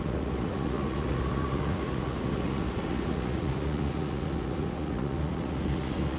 walk Podil, Kiew, Ukraine - atmo walkway